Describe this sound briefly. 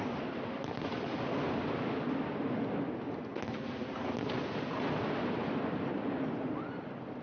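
Aerial fireworks display: shells bursting with sharp bangs over a continuous din.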